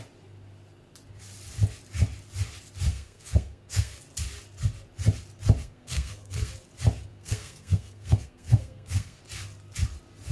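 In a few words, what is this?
spatula stirring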